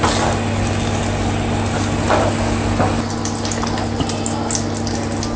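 Spatula stirring and scraping a thick ghee-rich Mysore pak mixture around a nonstick pan, with soft squelches and a faint sizzle of hot ghee, over a steady low hum. The mixture is fully cooked, gathering into one mass and letting its ghee rise to the surface.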